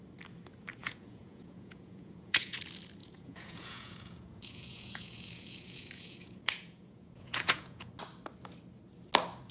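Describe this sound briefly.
Plastic packets of diamond-painting drills rustle and crinkle as they are handled, in two longer stretches, with scattered small clicks and taps of plastic bead containers and tools throughout.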